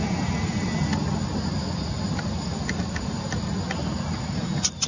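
Steady low hum with a faint, even high insect drone. About four and a half seconds in comes a quick run of five sharp, high clicks, the loudest sound here, followed by a short falling tone.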